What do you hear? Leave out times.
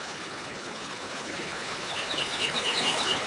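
Surf washing up on a sandy beach.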